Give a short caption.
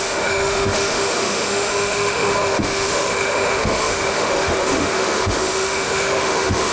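Carpet steam-cleaning machine's suction motor running steadily with a constant high whine while its hand tool is worked over stair carpet, with scattered light clicks.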